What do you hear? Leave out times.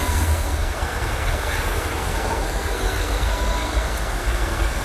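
AirCraft PowerGlide cordless hard floor cleaner running, its twin rotating microfibre pads spinning against a cushioned vinyl floor.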